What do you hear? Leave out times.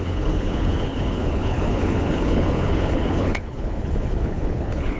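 Motorcycle running along a paved road, heard through wind buffeting on the rider's action-camera microphone: a steady low rumble with a thin steady whine.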